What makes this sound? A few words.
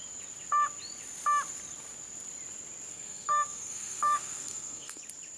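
bird call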